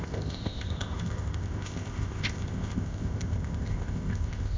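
Wood and charcoal fire in an open grill crackling: scattered faint pops and clicks over a low steady rumble. A short high falling chirp sounds about half a second in and again near the end.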